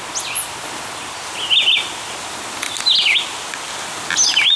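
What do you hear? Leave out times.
Songbirds chirping in woodland.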